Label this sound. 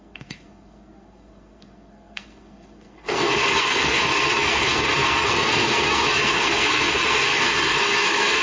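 blender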